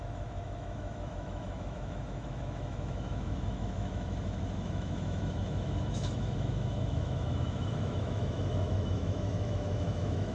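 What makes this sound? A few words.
diesel locomotive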